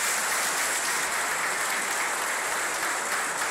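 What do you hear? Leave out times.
A roomful of people applauding, loud and steady.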